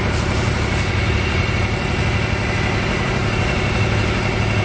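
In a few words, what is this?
engine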